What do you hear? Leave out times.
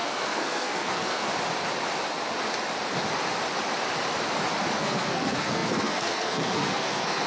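The Passaic River in flood, swollen by Hurricane Irene: fast, high, churning brown water rushing steadily in an even, continuous noise.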